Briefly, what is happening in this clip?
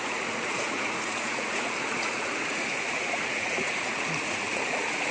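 Small rocky stream running over stones in shallow rapids: a steady rush of water.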